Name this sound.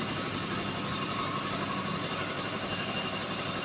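machine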